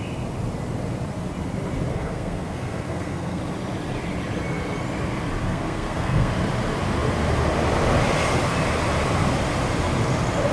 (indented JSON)
{
  "title": "koeln, evening atmosphere",
  "description": "recorded june 22nd, 2008, around 8 p. m.\nproject: \"hasenbrot - a private sound diary\"",
  "latitude": "50.97",
  "longitude": "6.94",
  "altitude": "50",
  "timezone": "GMT+1"
}